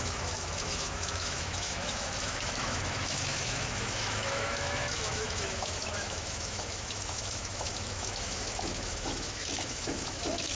Faubourg St Antoine Paris
Fontaine eau potable à langle de la rue de Charonne et du faubourg St Antoine - Paris
Paris, France, 6 April, ~15:00